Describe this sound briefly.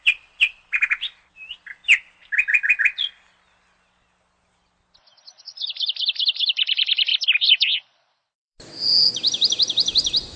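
A bird singing.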